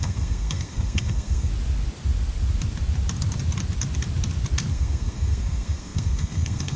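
Computer keyboard typing in irregular runs of keystrokes with short pauses, over a steady low rumble of room noise.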